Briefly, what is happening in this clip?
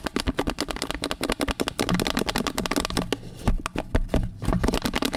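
Fingertips and nails tapping and scratching rapidly on the sealed lid and sides of a plastic cereal cup, close to the microphone.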